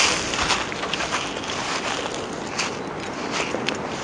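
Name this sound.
footsteps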